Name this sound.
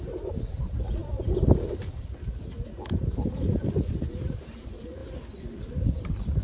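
pigeon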